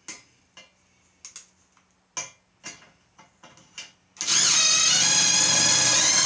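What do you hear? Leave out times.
Scattered clinks and knocks of a wrench and bolts on a steel frame.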